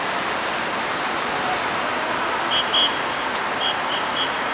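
Steady traffic noise of cars and trucks driving off a ferry's stern ramp onto the quay, a continuous even wash of engines and tyres. A few short high-pitched pips come about two and a half seconds in.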